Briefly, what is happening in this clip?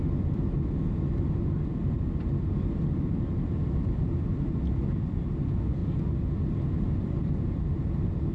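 Steady, unchanging low cabin noise of a Boeing 767-300 on approach to land, the engines and airflow heard from inside the cabin.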